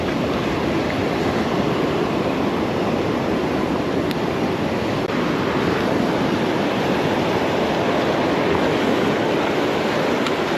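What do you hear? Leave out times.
Ocean surf washing on a sandy beach, a steady rushing noise mixed with wind on the microphone.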